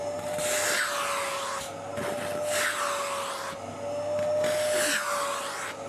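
Vacuum cleaner running with a steady motor whine while its hose nozzle is drawn in strokes over a cat's fur. The rush of suction swells and fades about every two seconds.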